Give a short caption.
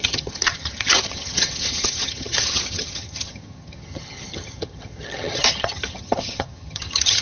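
Wrapping and a trading card box being torn open, with irregular crackles and a few sharper snaps.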